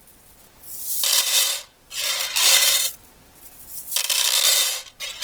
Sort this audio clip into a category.
Sound effects > Objects / House appliances